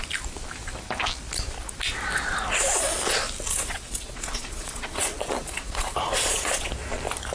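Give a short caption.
Close-miked eating sounds of a person chewing chicken biryani and tandoori chicken by hand: a steady run of short mouth clicks and smacks, with a few louder bites.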